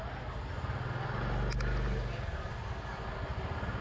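Motorbike engine running close by, swelling briefly about halfway through, amid market voices. There is a sharp clack at around the same point.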